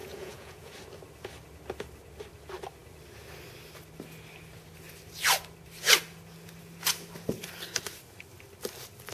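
Blue masking tape pulled off its roll in two quick rips about five and a half seconds in, a smaller rip shortly after, amid light handling taps and rustles.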